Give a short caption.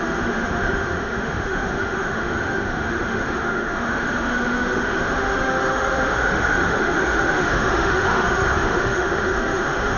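Motorcycle riding at road speed: steady wind rush over the bike-mounted camera's microphone with the engine's drone underneath, its pitch slowly climbing at times. The whole sound grows gradually louder.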